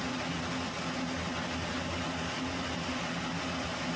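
ILG Model 123 XQ explosion-proof fan running steadily: a low motor hum under the rush of air from the blades. Freshly rebuilt with new bearings, it runs smooth and quiet, with no bearing noise.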